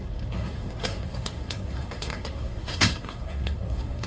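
Four-week-old rough collie puppies scuffling: irregular clicks and crinkles of paws and claws on newspaper and bedding, with the sharpest snap about three seconds in.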